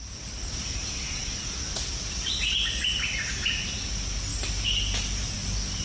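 Tropical forest ambience: birds chirping in a quick run of short calls that step down in pitch, over a steady high-pitched insect drone and a low rumble, with a few sharp clicks.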